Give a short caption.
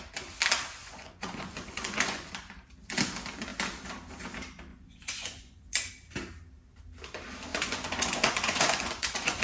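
Gift-wrapping paper being handled and folded, with dense, irregular crackling and rustling that pauses briefly a few times.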